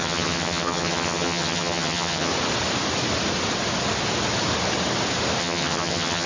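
Waterfall whitewater rushing, a loud, steady, even rush of water.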